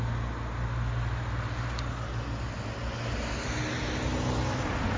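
Road traffic on a city street: cars driving past, over a steady low engine hum.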